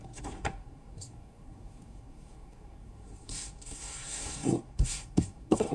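Hands handling small wooden and paper craft pieces on a cutting mat: a few faint light clicks, then, a little past halfway, a short rustle and several sharper taps.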